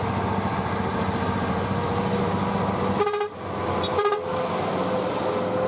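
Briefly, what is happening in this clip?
Diesel trucks and cars labouring up a steep hill, led by a bonneted Mercedes-Benz tow truck pulling a Scania tractor unit backward. The engines run steadily under load.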